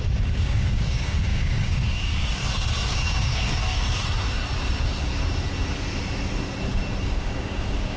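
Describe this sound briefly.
Wind buffeting the microphone of a camera on a moving car, over the car's low road rumble.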